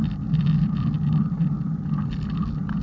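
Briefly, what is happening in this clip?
Steady low rumble of wind and road noise on the microphone of a moving bicycle, unbroken and loud throughout.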